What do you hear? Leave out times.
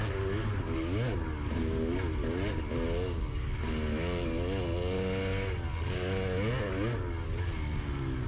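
Dirt bike engine running hard along the trail, its pitch climbing and dropping again and again as the throttle is worked, heard from a helmet-mounted camera.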